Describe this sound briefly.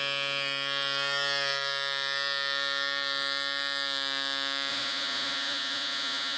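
Mills .75 model diesel engine, a tiny two-stroke compression-ignition engine, running steadily at high speed with a loud, even buzz.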